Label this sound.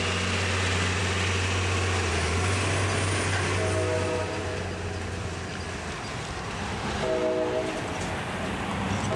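train horn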